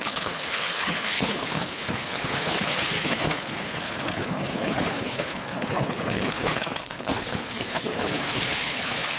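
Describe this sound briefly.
Fireworks display: aerial shells bursting in quick succession, many sharp bangs over a continuous dense hiss.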